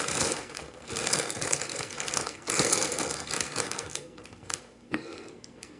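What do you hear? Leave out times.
Doritos Flamin' Hot Nacho chip bag crinkling as it is held up and handled, with chips shifting inside.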